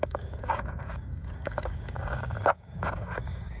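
Scattered small clicks and soft rustling of movement in dry grass and twigs, with one sharper click about two-thirds of the way in, over a low steady rumble.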